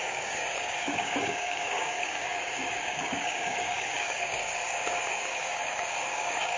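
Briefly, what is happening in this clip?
Kitchen tap running in a steady stream, the water splashing onto plastic bags of sausages and chicken pieces in a stainless steel sink.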